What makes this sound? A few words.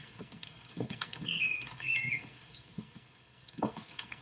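keyboard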